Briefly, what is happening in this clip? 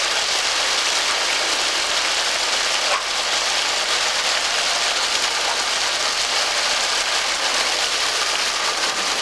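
Water gushing from an open fire hydrant and splashing onto the street pavement, a steady hiss.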